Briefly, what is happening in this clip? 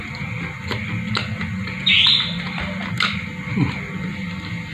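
Crisp home-baked pizza crust being bitten and chewed close to the microphone: short, sharp crunches in bursts.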